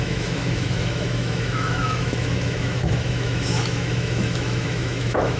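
Steady low mechanical hum of a kitchen appliance, with two sharp knocks from cooking at the stove, about three seconds in and near the end.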